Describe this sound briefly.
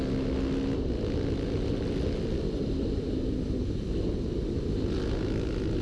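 Single-cylinder four-stroke motorcycle engine heard on board, accelerating through the gears: its pitch climbs, drops at each shift and climbs again, several times over.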